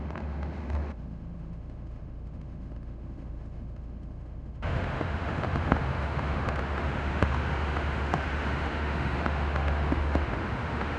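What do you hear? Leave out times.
Rain pouring down in a steady hiss, with many sharp drop ticks and a low rumble underneath.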